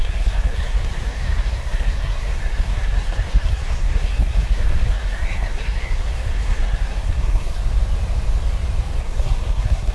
19:00 Berlin, Buch, Mittelbruch / Torfstich 1